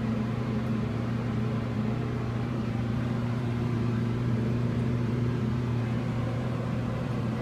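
A steady low hum with an even hiss underneath, unchanging throughout; no flush is heard.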